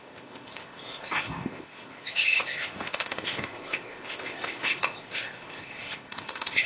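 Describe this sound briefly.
A steel bricklaying trowel scraping wet cement mortar and tapping red clay bricks into place.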